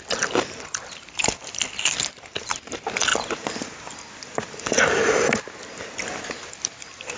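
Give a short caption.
Close-up eating sounds: a man biting and chewing a chicken leg and mouthfuls of rice eaten by hand, a steady run of irregular sharp crunches, clicks and smacks.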